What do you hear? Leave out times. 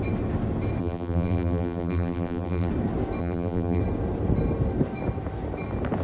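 CF7 diesel locomotive's EMD 16-567 engine running, heard from inside the cab as the locomotive moves along yard track.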